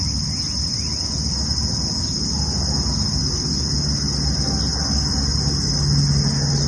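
Steady, high-pitched chorus of insects (crickets or cicadas) in the grass, over a low rumble; a low hum swells briefly about two-thirds of the way in.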